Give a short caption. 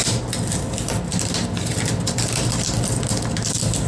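Black plastic insulating sheet being peeled off a laptop motherboard by hand: irregular crackles and sharp clicks as the film lifts and the board is handled, over a low steady hum.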